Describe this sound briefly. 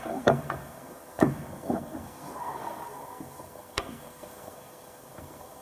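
Steel hand tools clicking, scraping and knocking on a wall-mounted support bolt as it is gripped and tightened with pliers and an adjustable spanner. The knocks are scattered and irregular.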